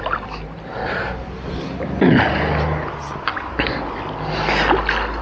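A person clearing their throat once, about two seconds in, with a few faint clicks around it.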